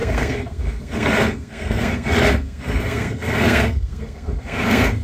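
A canister vacuum cleaner's floor nozzle rubbed back and forth over a rug, about six rasping strokes roughly a second apart.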